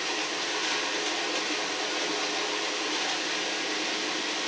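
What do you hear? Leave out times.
Running noise of a Class 158-derived diesel multiple-unit railcar on the move, heard from on board.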